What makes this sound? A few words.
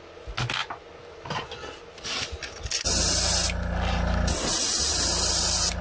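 airbrush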